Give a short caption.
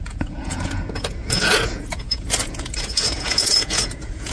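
Small metal parts clinking together as they are handled, with light crinkling of plastic bags.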